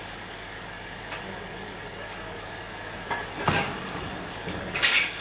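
Splashes and knocks as a car's windshield is washed by hand with water poured from a mug, twice: about three and a half seconds in and again about five seconds in, over a steady low hum.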